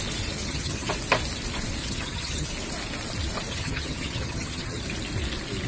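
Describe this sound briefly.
Oil sizzling steadily as chicken pieces fry on a flat iron griddle.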